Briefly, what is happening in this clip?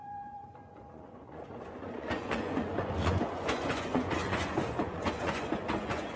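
Toy steam locomotive's train sound.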